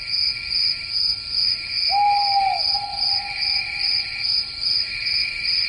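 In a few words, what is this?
cricket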